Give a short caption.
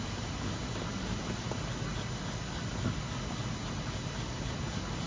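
Coloured pencil scratching lightly on paper in quick, repeated shading strokes, faint.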